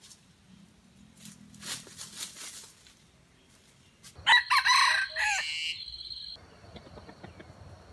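Red junglefowl rooster crowing once, a short crow about halfway through, after a few faint crackles.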